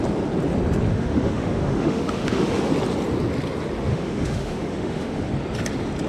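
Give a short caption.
Ocean swell surging and washing against a rock ledge, with wind buffeting the microphone. It runs as a steady rush.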